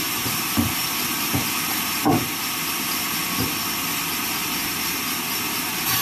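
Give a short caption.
A steady hiss with irregular sharp wooden knocks, a dozen or so spread through it, as sawn neem planks are handled and stacked.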